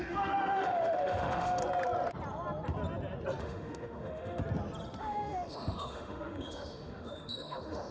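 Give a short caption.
Basketball dribbling on a hardwood gym floor, a run of ball bounces throughout.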